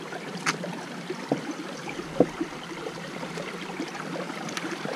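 Small, shallow forest stream running and trickling over rocks, a steady rush of water, with a few light knocks, the sharpest about two and a half seconds in.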